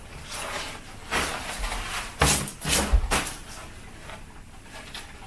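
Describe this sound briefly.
Cotton saree fabric rustling and swishing as the pleats are gathered and tucked in at the waist.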